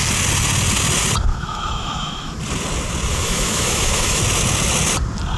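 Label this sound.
badger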